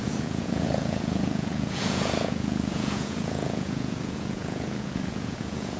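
Kitten purring steadily while being stroked, a close, low, fast-pulsing rumble, with a short rustling noise about one and a half seconds in.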